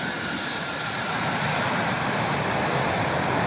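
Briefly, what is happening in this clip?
The six Progress D-18T turbofan engines of an Antonov An-225 Mriya.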